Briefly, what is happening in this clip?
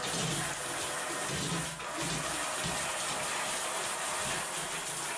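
Electric Eel Model C drain-cleaning machine running, its motor spinning the steel snake cable as it is fed into a drain stack cleanout.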